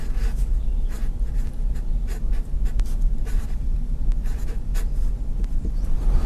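Sharpie felt-tip marker writing on paper: a run of short scratchy strokes as a word is written out.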